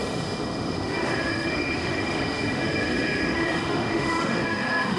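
Metro train rumbling through the station, with a high squeal of several steady tones that sets in about a second in and holds to near the end.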